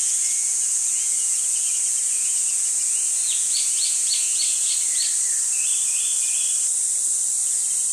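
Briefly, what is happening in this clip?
Songbirds chirping over a steady high hiss.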